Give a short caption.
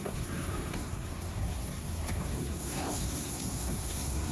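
Raw swordfish fillets sizzling on a hot gas-grill grate: a steady hiss, with a few light clicks.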